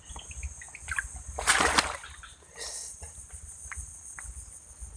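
A hooked baung catfish splashing and thrashing at the water's surface as it is reeled in: one loud splash about two seconds in and a smaller one about a second later. Insects chirr steadily throughout.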